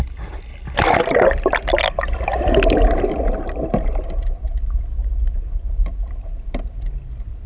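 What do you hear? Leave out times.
Seawater splashing and gurgling against a camera as it is dipped under the surface.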